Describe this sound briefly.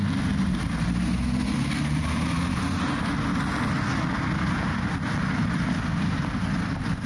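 Steady road traffic and vehicle engine noise with a heavy low rumble.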